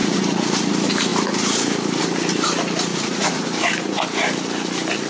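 A few short, sharp animal calls, the loudest near four seconds in, over a steady low background hum.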